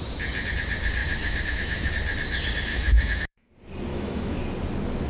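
Evening insect chorus: a steady high-pitched insect buzz, joined about half a second in by a cricket's rapid, even chirping. A soft low thump comes just past the middle, then the sound cuts off suddenly and only a fainter steady hiss remains.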